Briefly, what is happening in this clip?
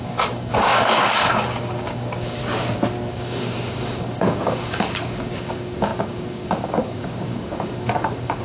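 Irregular knocks and clicks of objects being handled.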